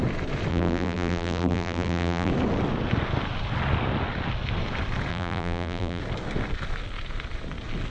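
Wind buffeting the microphone in a constant low rumble during a fast descent, with mountain-bike tyres crunching and rattling over a loose gravel trail.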